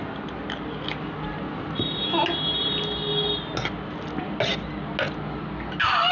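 A baby's loud wavering squeal breaks out about six seconds in. Before it there are only small rustles and clicks, with a faint high steady tone for a couple of seconds.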